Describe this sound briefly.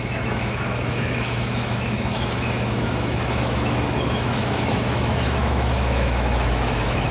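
Large sawmill band saw running with a steady motor hum while a log is fed through the blade.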